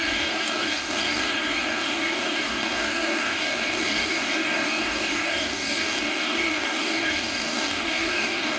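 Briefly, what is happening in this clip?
CNC router spindle running steadily with a high whine while a small end mill cuts Delrin plastic.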